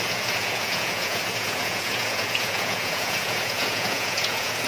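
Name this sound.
water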